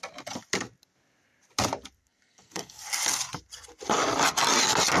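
Handling noise from a wireless mouse's retail box and packaging as the mouse is taken out: scattered clicks and knocks, a sharp knock about two seconds in, then a louder, continuous rustle of packaging near the end.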